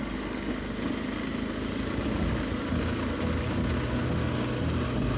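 Bajaj Pulsar 220's single-cylinder engine running steadily at low revs as the motorcycle rolls over a rocky dirt track, with track and wind noise mixed in.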